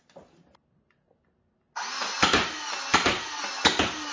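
A Nerf Halo Infinite Needler blaster's motor whirring as it fires darts in a rapid run, with a sharp shot about every 0.7 seconds. It starts abruptly about two seconds in, after near silence.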